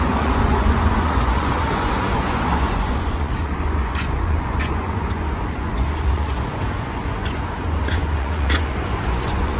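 Road traffic on a wet street: cars passing with a steady hiss, louder in the first half, over a constant low rumble. A few short clicks come in the second half.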